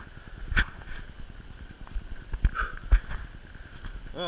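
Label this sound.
footsteps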